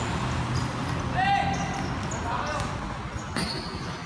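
Pickup basketball game on a hard concrete court: the ball bouncing, and a player's short high shout about one and a half seconds in, with a fainter call after it. A sharp knock comes near the end.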